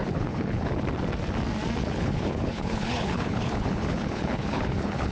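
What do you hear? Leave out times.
DJI Phantom 2 quadcopter's four electric motors and propellers running steadily at a hover, a loud even hum heard from the drone's own mounted camera.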